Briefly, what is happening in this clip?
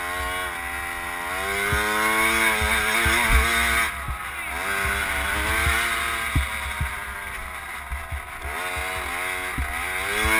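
KTM SX 50's 49 cc two-stroke single-cylinder engine, heard from on board, revving up and dropping back several times as the bike accelerates and backs off through the turns, with low thumps and wind rumble on the microphone.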